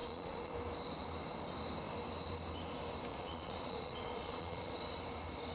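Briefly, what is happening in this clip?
Steady high-pitched insect chorus trilling without a break.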